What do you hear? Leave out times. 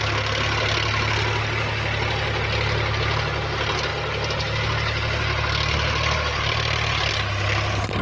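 Tractor diesel engine running steadily under load as it pulls a spring-tine cultivator through dry soil.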